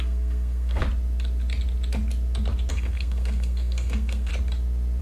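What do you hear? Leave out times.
Typing on a computer keyboard.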